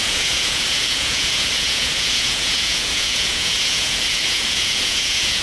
Soundscapes > Urban
AMBRurl-Summer Night, cicadas, distant thunder, 11PM QCF Trussville Alabama iPhone SE2 with Rode i-XY
A late summer night in a wooded neighborhood, Central Alabama. Cicadas, distant thunder.
Summer, cicadas, night, insects, field-recording, thunder